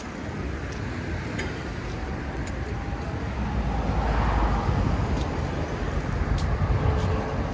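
Street traffic rumbling steadily, with a vehicle passing and growing louder about halfway through.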